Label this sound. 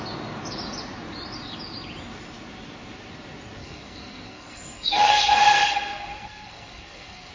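steam locomotive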